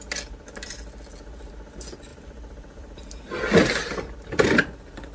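Objects being handled and rummaged through: a few faint light clicks, then two short bursts of rustling about three and a half and four and a half seconds in.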